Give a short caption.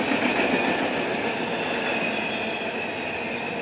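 Double-stack intermodal freight cars rolling past close by.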